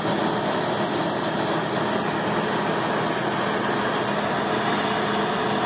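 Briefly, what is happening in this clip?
New Holland TX64 Plus combine harvester running steadily under load while cutting and threshing barley: a dense, even machinery noise with several faint steady whines.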